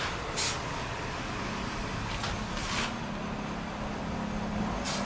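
Steady mechanical hum and background noise inside a coffee shop-roastery. A steady low drone joins about one and a half seconds in, and there are a few brief hisses.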